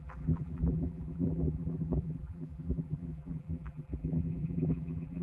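Wind buffeting the phone's microphone: an uneven low rumble that comes in gusts.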